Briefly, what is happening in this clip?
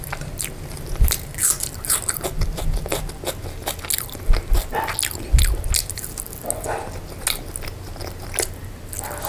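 Close-miked eating sounds: biting and chewing crunchy fried food, with many sharp, irregular crunches.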